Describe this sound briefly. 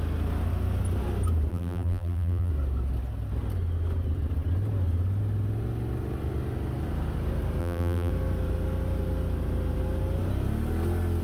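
Quad ATV engine running steadily across sand, with a strong low rumble.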